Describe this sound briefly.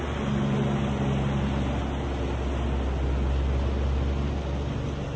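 Heavy log-handling machinery running in a sawmill yard with a deep engine rumble.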